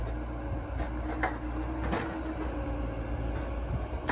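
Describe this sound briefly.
Bobcat S160 skid steer's diesel engine running steadily under hydraulic load while its homemade overhead wedge splitter drives down through a log. Several sharp cracks and snaps of the wood splitting come at intervals over the engine.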